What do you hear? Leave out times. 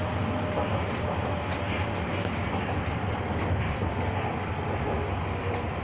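Stadler low-floor tram running along the track, heard from inside the car near the cab: steady rolling and traction rumble with a low hum and scattered clicks.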